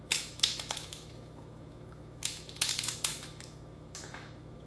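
Boiled crawfish shells being cracked and peeled apart by hand: two bursts of sharp crunching cracks about two seconds apart, each lasting around a second, and a fainter crack near the end.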